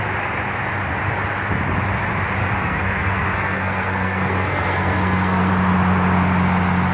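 Steady highway traffic noise from cars and trucks passing on the road below, with a low engine hum that grows louder in the second half as a heavy truck comes by. A brief high chirp sounds about one and a half seconds in.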